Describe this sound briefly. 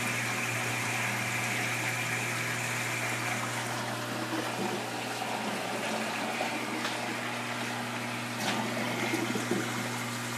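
Aquarium sponge filters bubbling steadily, air lifting water up their uplift tubes, over a steady low hum.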